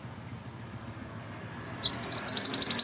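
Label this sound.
scarlet minivet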